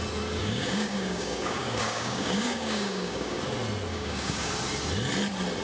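2014 Maserati Quattroporte S Q4's twin-turbo V6 idling through a Fi Exhaust valved exhaust with the valves closed, revved three times, each rev rising and then falling back to idle.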